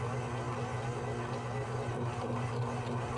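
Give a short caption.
Smeg 600-watt stand mixer's motor running with a steady hum as its dough hook kneads bread dough.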